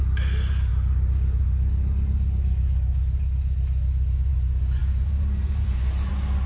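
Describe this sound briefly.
Steady low rumble of a van driving on the road.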